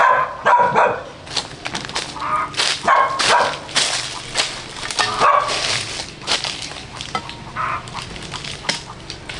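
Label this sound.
dog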